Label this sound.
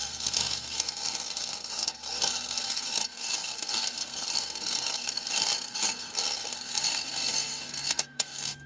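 welding arc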